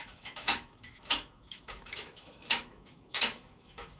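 Hydraulic bottle jack of a Harbor Freight 12-ton shop press being pumped by hand, a sharp metallic click about every two-thirds of a second with each stroke of the handle as the blade is forced into an electric motor stator.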